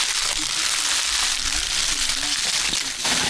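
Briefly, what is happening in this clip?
Trading card pack wrappers crinkling and tearing as packs are ripped open.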